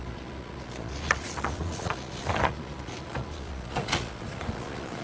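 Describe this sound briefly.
Office photocopier running.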